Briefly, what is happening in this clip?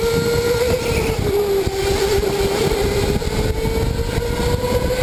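Electric go-kart motor whining as the kart is driven flat out, the pitch rising and falling with speed over a constant hiss of tyre and wind noise.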